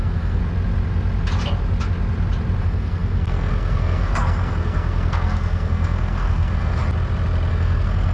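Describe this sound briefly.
A large engine running steadily at idle.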